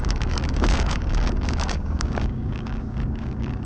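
A car's engine and road noise heard from inside the cabin while driving: a loud, steady low rumble with frequent sharp clicks and rattles over the first half, thinning out after that.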